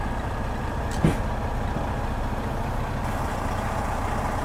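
Freightliner Cascadia semi-truck's diesel engine running steadily at low revs as the truck creeps over uneven ground, with one short sharp knock about a second in.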